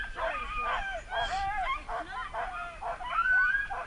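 A team of harnessed sled dogs barking and yelping together in an overlapping, continuous clamor. It is the excited noise of a team held at the start line and waiting to be released to run.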